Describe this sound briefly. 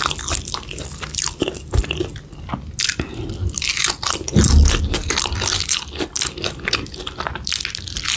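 Crispy sauced fried chicken being bitten and chewed close to the microphone: a steady run of sharp, crackly crunches.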